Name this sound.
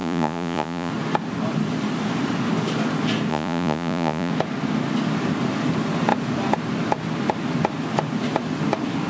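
kitchen utensil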